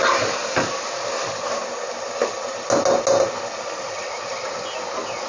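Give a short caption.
Metal slotted spoon scraping and clinking against an aluminium pressure cooker, stirring chopped tomatoes frying in oil and masala, over a steady sizzle.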